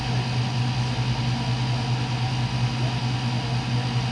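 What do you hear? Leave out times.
A steady low hum that stays the same throughout, with no speech or cheering.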